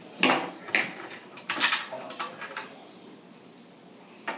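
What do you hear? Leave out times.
Plastic Lego pieces and train cars clicking and knocking as they are handled and set down on a table, in an irregular string of sharp clicks.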